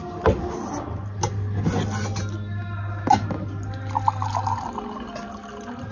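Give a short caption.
Water poured from a stainless-steel kettle into a mug, with a few sharp knocks of tableware.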